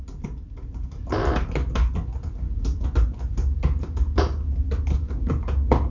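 Typing on a Samsung Notebook Flash laptop keyboard: a quick, uneven run of clicky keystrokes on its round keycaps.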